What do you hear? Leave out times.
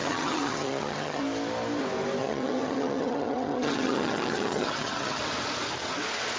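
Drag-racing muscle-car engines, a Ford Mustang and a 1965 Pontiac GTO, running hard at the starting line.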